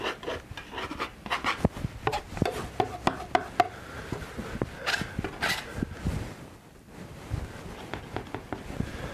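Large palette knife scraping and spreading thick oil paint, in a run of short, irregular scrapes and taps, with a brief lull about six seconds in.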